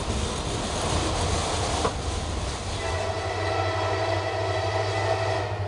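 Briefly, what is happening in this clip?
A freight train's cars rumbling and clattering past on jointed rail for most of the clip.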